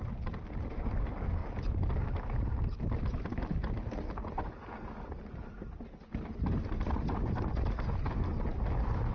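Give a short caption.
Commencal Meta enduro mountain bike ridden fast down a rough trail: tyres rumbling over dirt and stones.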